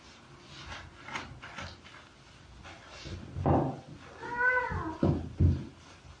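A domestic cat being bathed meows once, a single rising-then-falling call about four and a half seconds in. Dull thumps come around it, the loudest just before the meow.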